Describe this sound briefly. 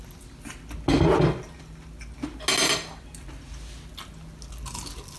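Eating crispy breaded fried chicken at a table: soft crunching as the chicken is torn and bitten, broken by three sharp clatters of plate and cutlery.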